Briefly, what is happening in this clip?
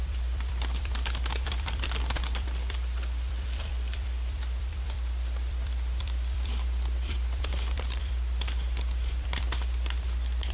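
A Honey Tongtong chip bag crinkling as it is handled and tipped up to the mouth.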